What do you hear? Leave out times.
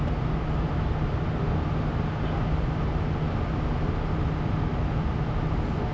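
Steady cockpit noise of a Bombardier Challenger 350 business jet in flight: the rush of air over the airframe and its Honeywell HTF7350 turbofans, with a steady low hum underneath and no change in level.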